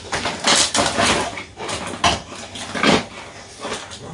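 Toy packaging being handled and cut open: a few short, scattered rustles and scrapes of cardboard and plastic.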